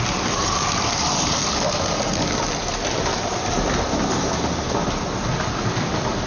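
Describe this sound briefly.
Lionel 2245 Texas Special F3 O-gauge model diesel locomotive with its B unit running on three-rail track: a steady motor-and-gear whir with wheels clattering over the rails.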